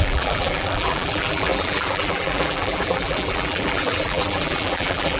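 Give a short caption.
Ground beef sizzling steadily in a frying pan over a gas burner, with a few sharp clicks as diced vegetables go into the pan.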